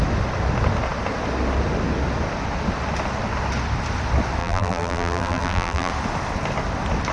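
Steady wind rumble on the microphone of a camera carried on a moving bicycle, over the noise of city traffic.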